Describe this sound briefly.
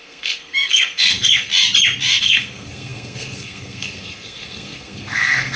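Birds calling: a quick run of about eight short, high calls.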